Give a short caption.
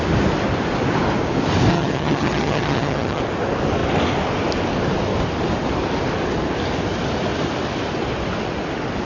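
Surf breaking and washing over a rocky shoreline, a continuous rushing that swells and ebbs with each wave.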